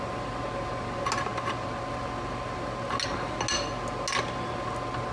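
A few sparse, light metallic clicks of a tool and parts being worked on a 4L60E automatic transmission case as a fastener is snugged down by hand, over a faint steady hum.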